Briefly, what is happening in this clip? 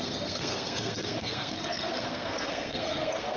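Indoor basketball gym with spectators talking and a basketball bouncing on the hardwood floor.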